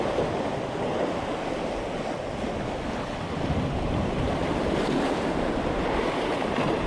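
Sea surf breaking and washing over a rocky shoreline in a steady churn, with wind rumbling on the microphone.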